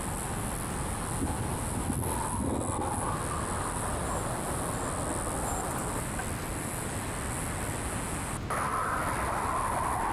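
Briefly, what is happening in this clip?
Crickets chirping in a steady, high-pitched chorus.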